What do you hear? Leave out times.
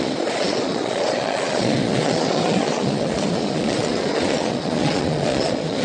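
Double-stack container freight train of well cars rolling past at a level crossing: a steady, loud rumble of steel wheels on rail with a faint repeating clatter from the wheels.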